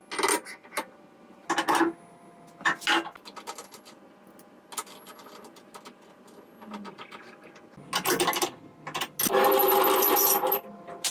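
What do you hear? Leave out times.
Metal tools handled at a benchtop milling machine.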